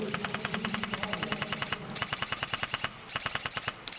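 Stock Matrix S&T M4 airsoft electric gun firing on full auto in rapid bursts, a motor whine under the clatter of the gearbox. A long burst of about two seconds, then shorter bursts after brief pauses.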